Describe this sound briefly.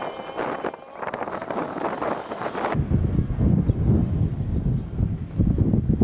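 Five-door Lada Niva 4x4's engine pulling under load in first low gear up a sandy slope, with heavy wind noise on the microphone.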